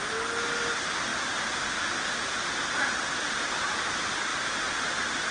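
Waterfall rushing steadily over a rock face, with a few faint voices calling now and then.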